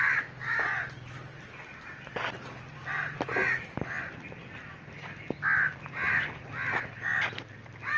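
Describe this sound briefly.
Birds calling.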